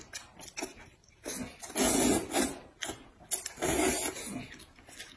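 Hot-and-sour glass noodles being slurped in several noisy bursts, the longest about two seconds in and again near four seconds, with wet chewing and lip smacks between.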